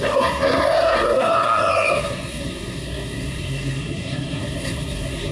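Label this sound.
rooster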